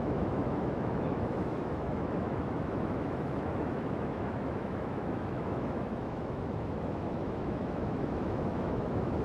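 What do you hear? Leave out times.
Steady rushing wind noise on the microphone of a camera carried aloft by a flying unmanned aerial vehicle.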